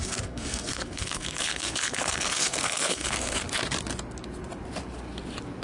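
A trading-card pack's wrapper being torn open and crinkled: a run of crackling rustles for about four seconds, loudest around the middle, then it dies down.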